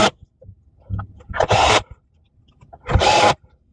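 Cordless drill/driver with a T20 Torx bit running in three short bursts about a second and a half apart, driving screws into the plastic base housing of a Shark Duo Clean vacuum.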